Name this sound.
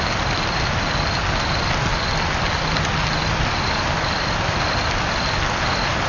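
cricket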